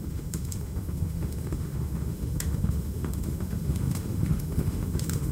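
Fire crackling: irregular sharp pops and snaps over a steady low rumble.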